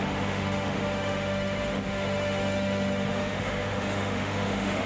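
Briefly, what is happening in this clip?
Massey Ferguson 1205 compact tractor's diesel engine running steadily.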